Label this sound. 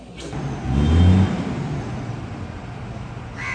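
truck engine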